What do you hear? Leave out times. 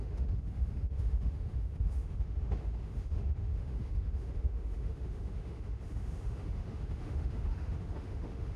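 Suburban diesel railcar running along the line, heard from an open window on board: a steady low rumble of the running train, with scattered clicks of the wheels.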